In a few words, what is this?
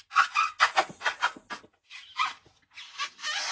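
kissing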